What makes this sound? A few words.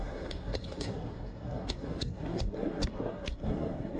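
ocean waves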